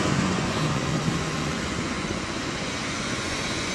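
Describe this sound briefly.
Tractor diesel engines running as tractors drive past, with a sweeping rush as one passes close.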